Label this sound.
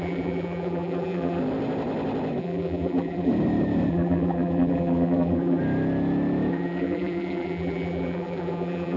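race car engine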